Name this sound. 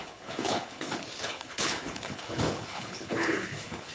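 handling noise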